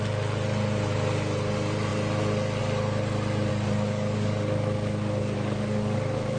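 Briggs & Stratton 163 cc single-cylinder engine of a Craftsman M230 self-propelled walk-behind mower running at a steady speed while mowing grass.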